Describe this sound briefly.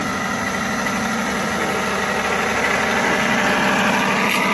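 G-scale model train running past on garden track: Santa Fe F-unit diesel locomotives pulling passenger cars.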